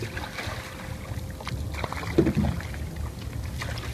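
Paddle strokes dipping and splashing in calm pond water beside a small boat, over a low wind rumble on the microphone; one louder splash about two seconds in.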